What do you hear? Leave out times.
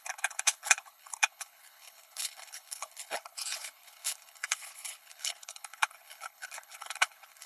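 Hand screwdriver turning metal connector screws into particleboard drawer panels: irregular runs of small metallic clicks and scrapes, with light knocks as the panels and screws are handled.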